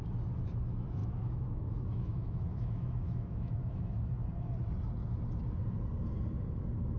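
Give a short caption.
Steady low rumble of a car driving at highway speed, about 105 km/h, heard from inside the cabin: tyre, road and engine noise.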